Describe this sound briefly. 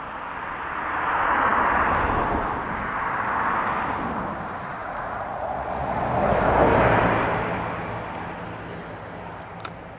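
Road traffic: cars passing one after another, each a rush of tyre and engine noise that swells and fades. About five go by.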